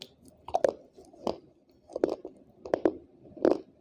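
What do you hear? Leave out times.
A person biting and chewing a hard, crumbly white chalk-like piece of clay, each chew a crunch.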